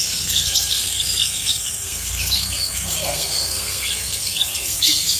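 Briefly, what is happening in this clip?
A flock of caged lovebirds chattering: many short, high chirps overlapping continuously, with a faint low rumble underneath.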